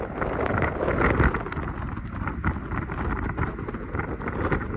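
Storm wind gusting to about 55 knots, blowing across the microphone as a steady rush broken by quick, irregular thumps.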